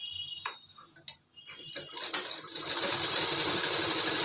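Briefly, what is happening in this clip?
Sewing machine: a few clicks as the fabric is set under the foot.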